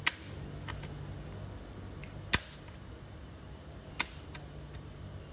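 About six sharp plastic clicks, spread a second or so apart, as the snap-in clips of an Acer Nitro laptop's plastic base cover are pried loose with an opener; the loudest comes about two and a half seconds in. A low steady hum runs underneath.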